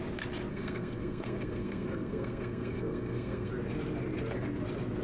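Trading cards being slid over one another by hand as a stack is flipped through, giving a few faint ticks and clicks of card edges, the sharpest about a second in. A faint, steady low hum runs underneath.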